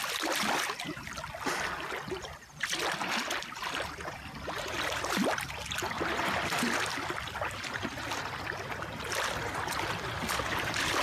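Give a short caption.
Pool water sloshing and lapping as Asian elephants wade and roll in it, with several sharper splashes along the way.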